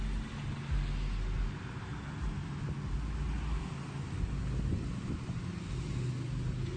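Wind buffeting the microphone in uneven low thumps during a bike ride, over a steady hum of passing road traffic.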